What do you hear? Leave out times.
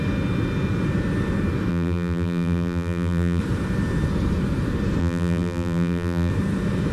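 Federal Signal 3T22 outdoor warning siren sounding during a test, its tones faint and steady under a continuous low rumbling noise that is the loudest thing heard.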